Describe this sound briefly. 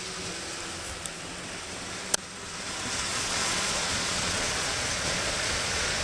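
Model train running on layout track.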